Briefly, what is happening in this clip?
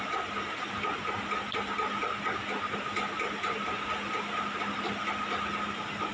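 Steady electrical hiss with a constant high whine and a low hum.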